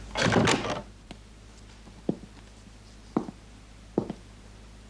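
A short scuffing rustle about half a second in, then slow footsteps: single dull knocks of boots on a wooden floor, about one a second, four in all.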